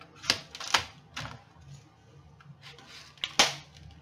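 Paper being trimmed with a cutting tool: three sharp cutting clicks in the first second and a half, then a louder one near the end.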